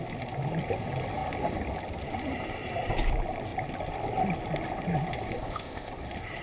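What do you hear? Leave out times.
Muffled underwater sound heard through an action camera's waterproof housing.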